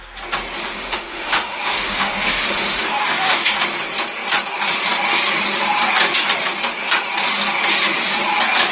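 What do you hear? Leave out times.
Slot car running on a plastic track.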